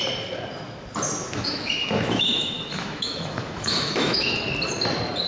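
Basketball sneakers squeaking in short, high-pitched chirps on a hardwood gym floor during play, with a basketball bouncing a few times.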